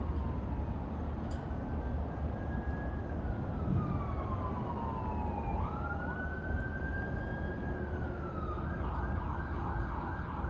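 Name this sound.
siren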